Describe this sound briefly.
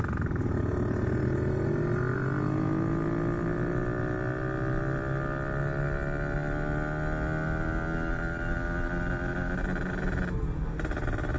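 Motorcycle engine running under way.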